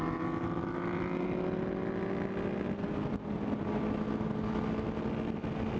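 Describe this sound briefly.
Sport bike engine heard from on the bike at high revs.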